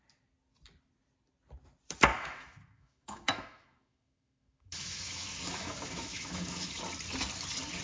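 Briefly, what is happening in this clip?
Chef's knife cutting string beans on a plastic cutting board.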